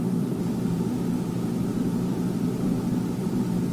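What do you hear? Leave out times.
A steady low hum with a faint hiss, unchanging throughout.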